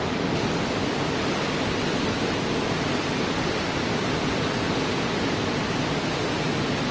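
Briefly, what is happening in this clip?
Steady rush of river water, an even noise that holds the same level throughout.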